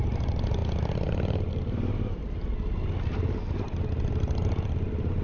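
Suzuki V-Strom adventure motorcycle being ridden over a rough dirt road, its engine running steadily under load, mixed with road and wind noise.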